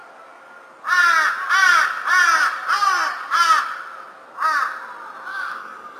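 A crow cawing in a quick run of about six loud caws starting about half a second in, followed by a few fainter caws.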